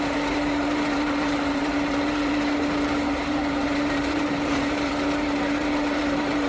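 Electric motor running with a steady hum and a constant whirring noise.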